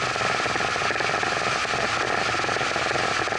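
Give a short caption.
Evinrude outboard motor running steadily at speed while towing a kneeboarder, mixed with the rush of water churned up in the boat's wake.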